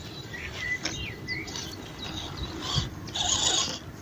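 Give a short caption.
RC crawler truck's electric motor and gearbox whining in about four bursts as it is throttled up a sandy mound, the pitch rising and falling with each push of the throttle.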